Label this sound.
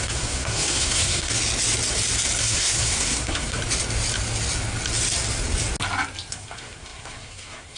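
kittens eating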